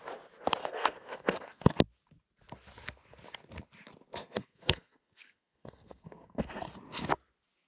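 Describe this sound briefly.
Inflatable boat's rubber hull pushing through dense water grass.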